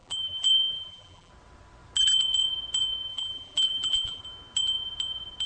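A small high-pitched metal chime struck again and again at one pitch, each strike ringing briefly: two strikes under half a second in, a quick cluster of strikes a little after two seconds, then single strikes about every half second. A faint steady tone runs underneath.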